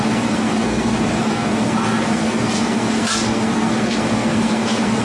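Steady background hum with one low tone, over a constant hiss. A few faint ticks and rustles sit on top, with one sharper rustle or click a little over three seconds in.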